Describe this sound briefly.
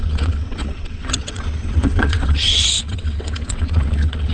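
Mountain bike ridden over rough, broken ground.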